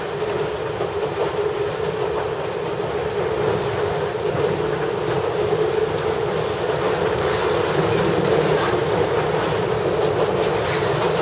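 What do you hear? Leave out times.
Kominato Railway KiHa 200 diesel railcar running steadily along single track, heard from the cab: a continuous engine and wheel drone with clacking over rail joints on rough, poorly kept track.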